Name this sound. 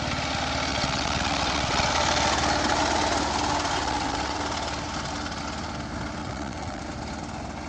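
power tiller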